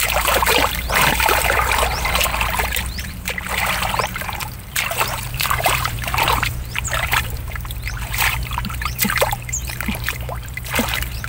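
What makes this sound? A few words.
water splashing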